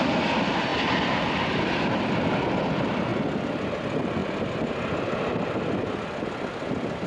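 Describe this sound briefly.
Airbus A321's twin jet engines at takeoff thrust as the airliner climbs away.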